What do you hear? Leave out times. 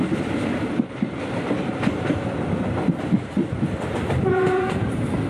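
Passenger train running along the track, heard from on board: a steady rumble with wheels clicking over the rail joints.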